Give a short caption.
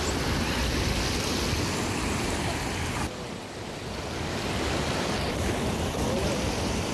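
Floodwater running steadily, a steady rushing noise.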